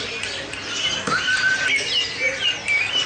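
Caged songbirds chirping and calling: a scatter of short, high chirps and quick hooked notes, with one brief steady whistle about a second in.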